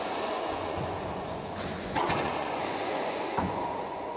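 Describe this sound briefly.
Racquetball rally: several sharp cracks of the ball off racquets and the court walls, each ringing on in the echo of the enclosed court.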